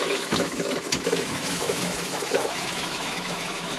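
Water spraying steadily from a handheld RV shower head fed by the trailer's pump-pressurized fresh water system, with a few light knocks as the head is taken off its holder and handled.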